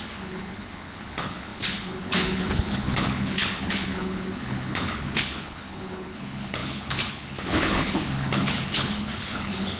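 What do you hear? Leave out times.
Automatic container filling and capping machine running.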